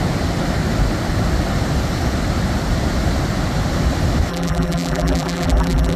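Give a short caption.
Mountain stream rushing in white water over boulders: a steady roar of water.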